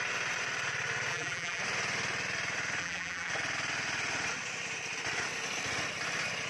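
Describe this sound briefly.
Small engine of a homemade all-terrain vehicle running steadily as it drives through dense grass and brush.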